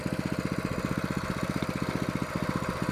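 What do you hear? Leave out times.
Harbor Freight Predator 212cc single-cylinder four-stroke engine (a Honda GX200 clone) on a mini bike, running steadily at a constant speed; the engine is new and on break-in oil.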